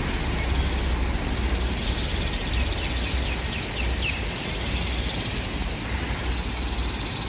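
Outdoor hillside town ambience: a steady hiss and low rumble, with a few short gliding bird whistles and chirps in the first half and a high insect-like buzz coming and going later on.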